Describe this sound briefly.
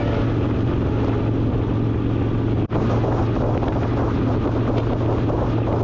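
Harley-Davidson Fat Boy's V-twin engine running steadily at highway cruising speed, with wind rushing over the bike-mounted microphone.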